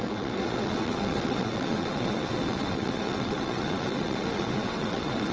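Steady rushing noise inside a Boeing 737-700 on approach: airflow and the hum of its CFM56 jet engines, even throughout, with a faint high steady tone above it.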